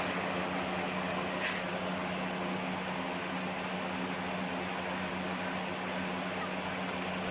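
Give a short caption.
Steady mechanical hum with a strong low drone, holding even throughout.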